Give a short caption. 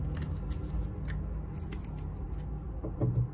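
Angle grinder armature and stator handled by hand: a run of light metallic clicks and scrapes as the armature is slid out of the stator.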